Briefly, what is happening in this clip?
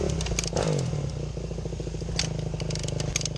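Irregular clattering and knocks.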